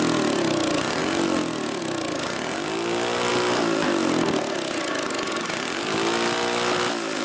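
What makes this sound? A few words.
small engine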